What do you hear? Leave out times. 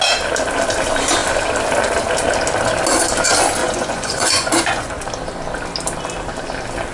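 A steel spoon stirring a simmering curry in a pressure cooker pot, clinking now and then against the metal, over a steady hiss.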